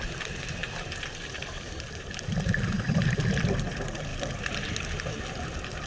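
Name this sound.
scuba bubbles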